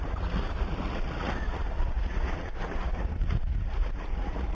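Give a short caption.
Loud, rough wind noise buffeting the microphone at sea, with water noise, and no clear tone from any engine.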